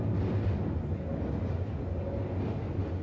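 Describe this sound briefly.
Waterloo & City line 1992-stock (Class 482) tube train running through its tunnel, heard from inside the carriage.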